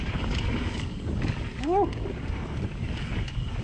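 Heavy wind buffeting on the camera microphone of a mountain bike riding down a dirt trail, with scattered sharp clicks and rattles from the bike over the ground. A rider calls a short "woo" about two seconds in.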